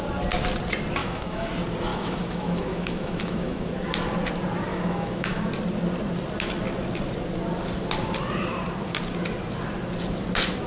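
Gongura (sorrel) leaves being snapped off their stalks by hand. About ten faint, sharp snaps come at irregular intervals of roughly a second.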